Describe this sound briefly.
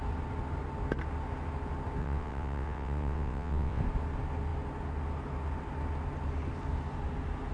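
Wind buffeting the microphone high on a ship's mast, a heavy uneven rumble, over a steady machinery hum with a few clear tones. A few light clicks of hands on the metal mast come through.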